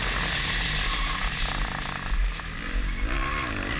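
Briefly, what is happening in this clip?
Motocross dirt bike engine heard from on the bike, revving hard and falling back over and over as the rider works the throttle and shifts gears, with a steady rush of wind noise over the microphone.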